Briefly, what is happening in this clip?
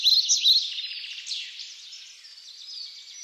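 Birds chirping.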